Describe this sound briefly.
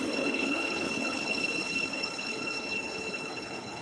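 Thameslink Class 700 electric multiple unit moving out along the platform with a steady high whine.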